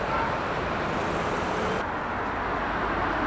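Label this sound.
street traffic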